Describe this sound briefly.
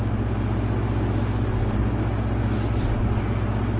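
A steady low hum with a background hiss. Cloth drawstring bags rustle faintly a few times as they are untied.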